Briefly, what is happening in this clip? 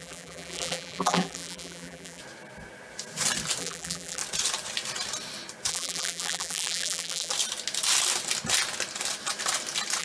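A cardboard trading-card box being handled and opened, with scattered taps and knocks.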